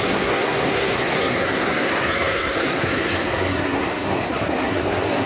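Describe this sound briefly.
Shallow, muddy river flowing fast over a stony bed: a steady, even rush of running water.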